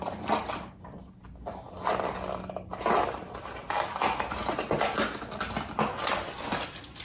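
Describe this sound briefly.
Crinkling and light clicking of a mystery-pin blind-bag packet being handled and felt in the hands.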